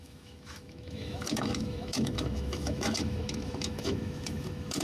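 Irregular metallic clicks and knocks of locking pliers working on the shoe hardware of a rusty rear drum brake. They begin about one and a half seconds in, after a quiet start.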